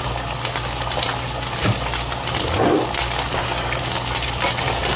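Anchovy oil heating in a frying pan on the stovetop, with faint crackling ticks over a steady low hum. A few louder ticks come near the middle.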